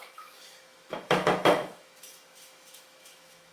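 Wire balloon whisk working a bucket of wood-ash and terracotta glaze slurry, quiet at first. About a second in it clatters against the bucket in a quick run of four or so sharp knocks, followed by a few faint ticks.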